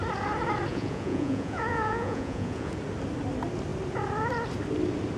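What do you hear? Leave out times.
Cats caterwauling during mating: low, wavering yowls run throughout.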